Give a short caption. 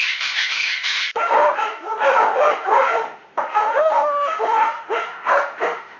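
A dog barking repeatedly, with some yelping, its pitch bending within each call.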